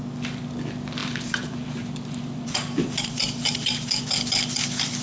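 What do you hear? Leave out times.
Wire whisk beating eggs in a glass mixing bowl.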